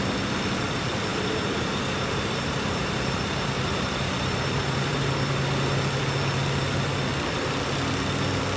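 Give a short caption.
Diesel engine of a 2011 Volvo VNL truck tractor idling steadily, with an even low hum.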